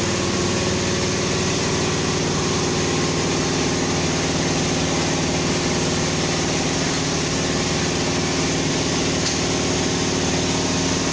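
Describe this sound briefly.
Diesel engine of a Hino Dutro water tanker truck running steadily at idle while the truck delivers water through its hose.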